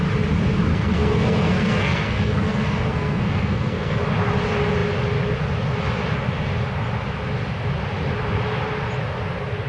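Jet engine noise from an Airbus A321neo airliner coming in to land: a steady rumble with a faint held tone, slowly growing quieter over the last few seconds.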